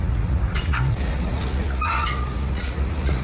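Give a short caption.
A steel plate scraping and knocking against a large aluminium biryani pot as rice is scooped out.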